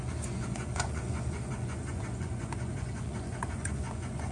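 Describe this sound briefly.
Water trickling steadily from a tube into a plastic tub, fed by a small aquarium pump running with a constant low hum, with a few faint clicks.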